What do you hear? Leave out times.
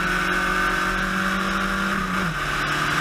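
Spec Racer Ford race car's engine heard onboard, running at steady high revs with road and wind noise.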